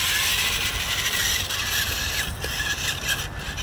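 Toy radio-controlled monster truck driving across dirt: its small electric motor and plastic gears give a steady high whine.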